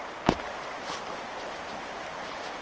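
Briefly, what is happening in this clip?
Steady rushing of a nearby stream, with a few sharp clicks and knocks from the poles of a folding camp chair being fitted together.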